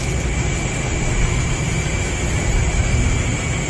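Steady outdoor night background: a low rumble under an even hiss, with a faint, thin, steady high tone running through it.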